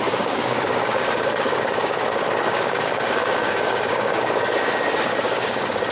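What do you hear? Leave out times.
Mil Mi-8-family military transport helicopter hovering close by.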